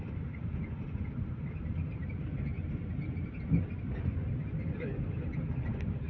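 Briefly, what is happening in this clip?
Road and engine noise inside a moving passenger van's cabin, a steady low rumble, with passengers talking in the background.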